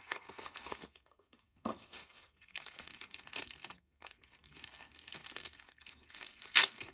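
Clear plastic wrapper crinkling and tearing as it is pulled open by hand, with a little cardboard box handling early on. Irregular crackling comes and goes, with two louder crinkling bursts near the end.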